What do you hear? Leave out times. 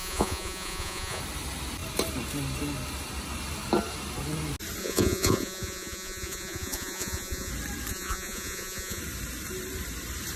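Pork frying in a wok with a steady sizzle, and a few sharp taps of a metal spatula against the pan.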